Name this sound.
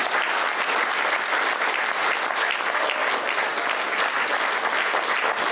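applause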